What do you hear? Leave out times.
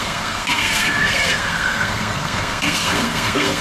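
Metal spoon scraping and clinking against a steel wok as meat fries and sizzles, in several short cuts.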